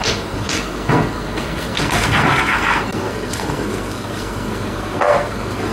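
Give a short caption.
Scattered light knocks and rustles as a raw whole chicken is handled on a wooden cutting board.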